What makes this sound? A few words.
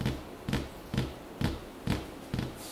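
percussion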